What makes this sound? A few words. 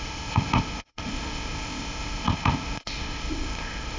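computer mouse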